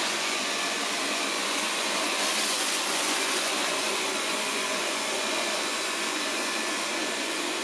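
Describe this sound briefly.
Xiaomi Mi Robot Vacuum Cleaner running, its suction fan and brushes whirring steadily as it sweeps up scattered grains on a laminate floor.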